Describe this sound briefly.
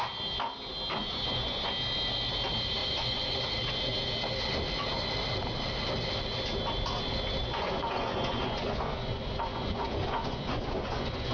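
Konstal 105Na tram running, heard from inside the driver's cab: a steady rumble with sharp clicks and knocks as the wheels pass over rail joints and points.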